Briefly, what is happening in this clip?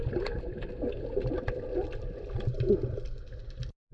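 Muffled underwater sound through a submerged camera: a steady low water rumble with gurgling bubbles and scattered clicks.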